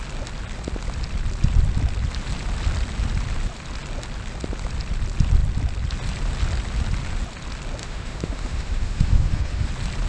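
Steady rain with scattered drops ticking. Deep gusts of wind rumble on the microphone every few seconds.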